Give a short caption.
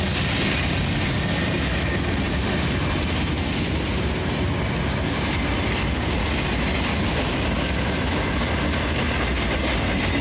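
Norfolk Southern freight train's cars rolling past close by: a loud, steady rumble with wheels clattering over the rail joints.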